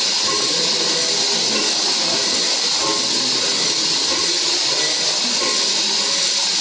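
Steady steam hiss from a small vertical steam engine; it cuts off suddenly near the end.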